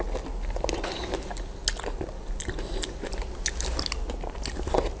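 Close-miked biting and chewing of crunchy food, a strawberry dipped in a colourful coating: a run of sharp, irregular crunches.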